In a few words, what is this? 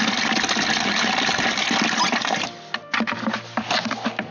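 water filling bucket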